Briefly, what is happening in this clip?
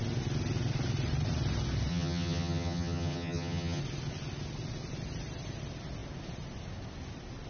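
Road traffic.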